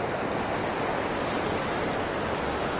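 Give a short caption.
Fast mountain creek rushing steadily over rocks and riffles.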